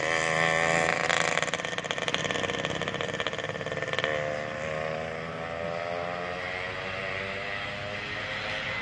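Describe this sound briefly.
Road traffic going by: vehicle engines passing, their pitch gliding as they go.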